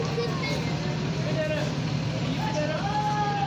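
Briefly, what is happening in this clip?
A bus engine drones steadily, with people's voices chattering over it.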